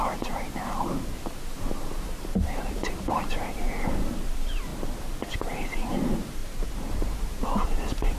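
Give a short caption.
A person whispering in short, broken phrases.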